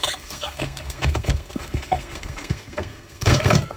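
Irregular light knocks and clatter of handling, with two louder knocks about three and a half seconds in followed by a brief metallic ring.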